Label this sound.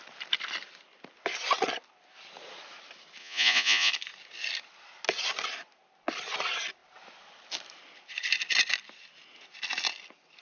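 gravel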